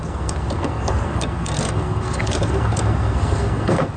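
Hand tools clicking and knocking on metal tractor parts while the throttle linkage is being undone, with a sharp metallic knock near the end, over a steady low hum.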